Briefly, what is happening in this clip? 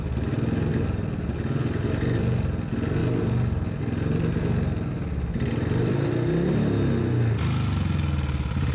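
Speedway bike's 500cc single-cylinder engine running on the stand.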